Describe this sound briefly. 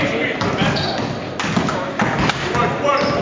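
Basketballs bouncing on a hardwood gym floor, a run of repeated short thuds in a large gym, with voices in the background.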